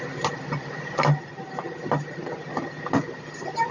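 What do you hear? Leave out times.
Hands handling the plastic LED bulb housing and a small socket with its wires: scattered light clicks and rustles.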